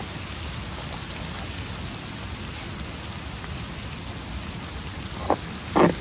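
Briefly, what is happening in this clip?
Minced meat and chopped peppers sizzling in a large metal pan, with a metal ladle stirring and scraping against the pan.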